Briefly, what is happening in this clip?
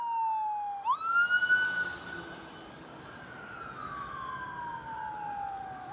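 Fire apparatus siren sweeping down in pitch and jumping sharply back up, several times over.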